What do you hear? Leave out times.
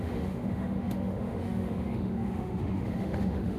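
Nissan Diesel Space Runner RA (ADG-RA273MAN) city bus's diesel engine and drivetrain running under way, heard from inside the passenger cabin as a steady drone with a low hum.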